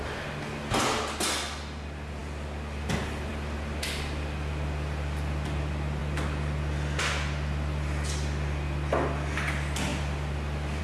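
Toilet stall doors being pushed and knocked on: a series of irregular knocks and bangs, about nine in all, over a steady low hum.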